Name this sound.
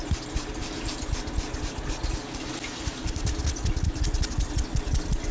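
brush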